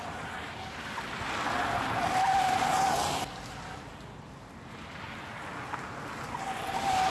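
Tyres of a Mercedes-Benz C 300 Cabriolet squealing on asphalt as the car corners hard around a parking lot, over the rush of the passing car. The squeal swells to its loudest about two and a half seconds in, fades, and builds again near the end as the car comes back around.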